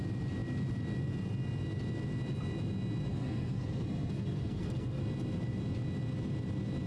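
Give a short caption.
Boeing 767-300 jet engines at takeoff power, heard from inside the cabin.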